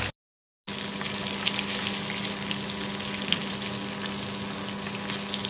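Breadcrumb-coated prawns deep-frying in hot oil in a wok: a steady sizzle with many small crackles while a spoon turns them. The sound drops out completely for about half a second near the start.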